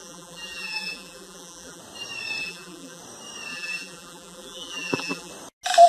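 Forest ambience: an animal repeating a short high call about once a second, five times, over faint steady background noise. Near the end the sound cuts out briefly and a louder, lower tone follows.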